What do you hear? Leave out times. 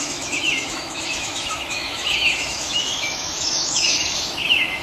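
Small birds chirping and twittering, a dense run of short high calls, with stretches of high insect trilling mixed in.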